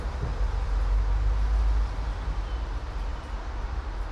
all the mornings of the ... - feb 28 2013 thu